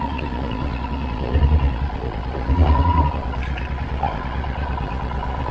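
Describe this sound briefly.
Honda motorcycle engine running at idle with repeated throttle blips.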